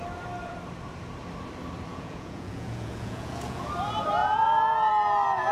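SUVs of a motorcade pulling out of a parking garage with a low engine rumble. From about four seconds in, several loud overlapping rising-and-falling tones rise over it and become the loudest sound.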